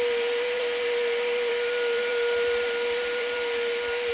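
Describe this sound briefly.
Vacuum running steadily as it sucks wood shavings off the floor through a 100 mm corrugated aluminium duct into a homemade barrel cyclone: a steady motor whine with rushing air.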